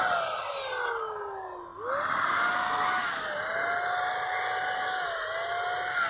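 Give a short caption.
Handheld electric paint spray gun whining steadily as it sprays.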